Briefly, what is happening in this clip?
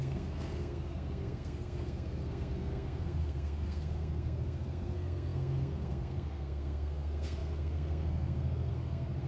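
City bus engine heard from inside the cabin as the bus pulls away from a stop and gathers speed: a loud, steady low rumble.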